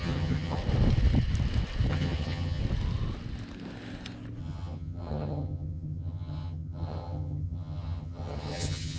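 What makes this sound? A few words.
wind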